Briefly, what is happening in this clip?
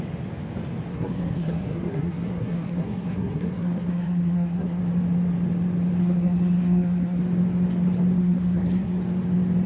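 City bus heard from inside the cabin while driving: a steady engine drone over road noise.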